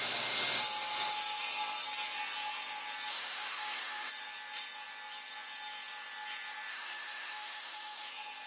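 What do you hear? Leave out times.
Table saw fitted with a Tenonizer TC 300 tenon cutter, cutting a square-shoulder tenon on a rotating log: a steady saw-through-wood noise.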